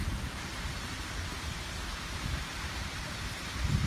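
Wind rumbling unevenly on the microphone over a steady faint hiss, with one small knock right at the start.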